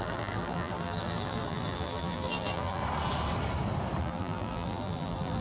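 Road traffic running steadily: engines of minibus taxis and motorcycles with their tyres on a dirt road. The hiss swells briefly about three seconds in as a vehicle passes.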